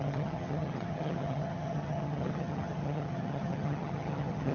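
Cabin noise inside the motor car of a 521 series electric train running between stations: a steady rumble of wheels on rail mixed with the hum of the traction motors, with a faint steady tone above it.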